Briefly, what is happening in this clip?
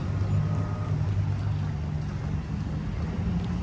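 Low, steady drone of a passenger train's diesel locomotives running as the train pulls away, with a hiss over it.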